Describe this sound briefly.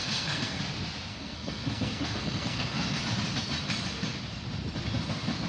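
CSX covered hopper cars of a freight train rolling past close by: a steady rumble of steel wheels on rail, with quick clicks as the wheels cross rail joints.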